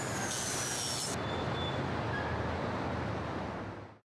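City street traffic ambience: a steady low rumble of passing vehicles, with a short hiss about half a second in. The sound is cut off suddenly at the end.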